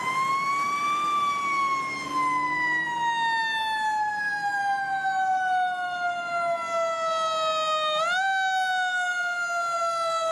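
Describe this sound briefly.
Fire apparatus mechanical siren winding up.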